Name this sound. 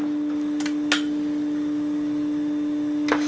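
hum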